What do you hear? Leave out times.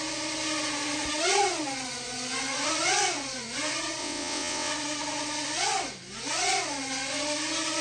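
Small quadcopter drone flying indoors, its motors and propellers giving a steady buzzing whine.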